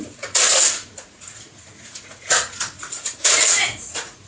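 Nerf blasters being worked off camera: a few sudden plastic clacks and short bursts of noise from priming and firing, the sharpest about two and a half seconds in and a cluster near three and a half seconds.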